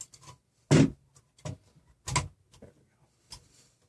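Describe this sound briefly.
Hands working on a RepRap Prusa Mendel's Z-axis motor couplings and frame parts: irregular clicks and light knocks.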